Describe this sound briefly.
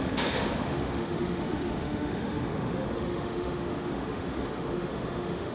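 Industrial waste grinder and its belt conveyor running steadily with a low hum, shredded cardboard and plastic pouring off the belt.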